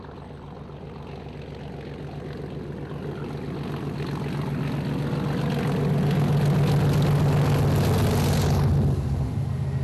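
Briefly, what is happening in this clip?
Diesel locomotive hauling a train, its engine growing steadily louder as it approaches.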